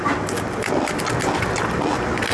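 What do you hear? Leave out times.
Crunching bites and chewing of crispy pork chicharon and fresh lettuce leaves.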